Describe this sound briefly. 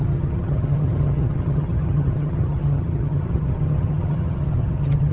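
Steady low rumble of a semi-truck's diesel engine and road noise, heard from inside the cab at highway speed.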